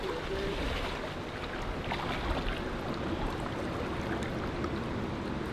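Steady rushing of a small river's shallow water flowing over bedrock. A short, high, voice-like call comes near the end.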